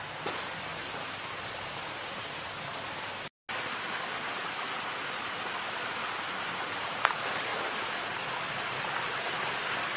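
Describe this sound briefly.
Steady rush of flowing stream water, with a few brief sharp clicks over it.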